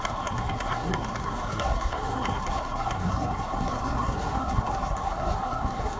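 Riding a bicycle at speed: wind buffets the microphone with a heavy low rumble, and a steady hum runs underneath with scattered light clicks.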